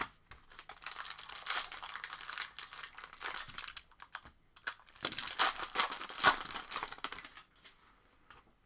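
Trading cards and their packaging being handled: a busy run of rustling and small clicks, with one sharper click about six and a half seconds in, dying away after about eight seconds.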